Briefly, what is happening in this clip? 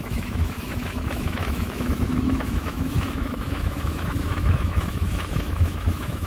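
Evinrude E-TEC 150 two-stroke outboard running under way, its pitch climbing slightly as the boat gathers speed. Over the engine come frequent knocks and rattles from the aluminium hull slapping through chop.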